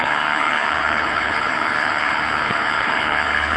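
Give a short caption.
Tandem paramotor's engine and propeller running steadily in flight. The sound swells slightly.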